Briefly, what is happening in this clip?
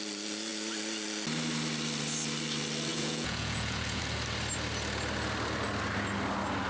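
Farm tractor's diesel engine running as it pulls a harrow and levelling plank.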